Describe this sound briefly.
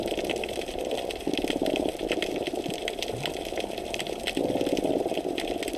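Underwater ambience heard through a submerged camera housing: a constant fine crackle over a low rumble.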